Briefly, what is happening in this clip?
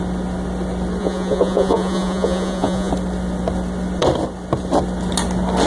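Hot knife with its blade pressed through a plastic roof, a steady low electrical hum under faint crackling and small clicks as the plastic melts around the blade.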